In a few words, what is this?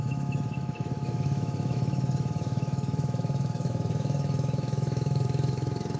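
engine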